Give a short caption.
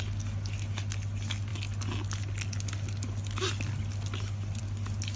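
Puppies mouthing and licking at one another: many small wet clicks and smacks, over a steady low hum.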